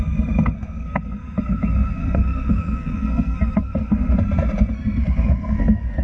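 Pierce tiller ladder truck running on an emergency response, heard from the rear tiller cab: a heavy low rumble of engine, road and wind, with a siren wail that holds high and then falls away about four and a half seconds in. Short rattles and clicks from the cab come through now and then.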